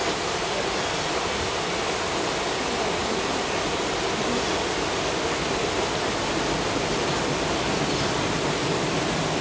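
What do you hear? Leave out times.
Steady rushing of churning, foaming water, a constant even noise with no breaks.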